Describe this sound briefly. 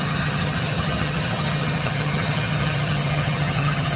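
Ford farm tractor's engine running steadily under load as it pulls a rotary tiller through a flooded paddy field.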